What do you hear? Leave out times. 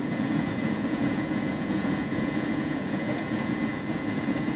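Boeing 747 jet engines spooling up to takeoff thrust, heard inside the cabin during the takeoff roll.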